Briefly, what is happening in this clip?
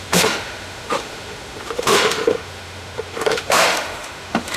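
A golf club striking a small RCA surround-sound satellite speaker cabinet.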